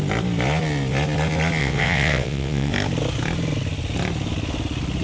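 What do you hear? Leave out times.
KTM 350 dirt bike's single-cylinder four-stroke engine being ridden through deep mud ruts, its revs rising and falling constantly as the throttle is worked.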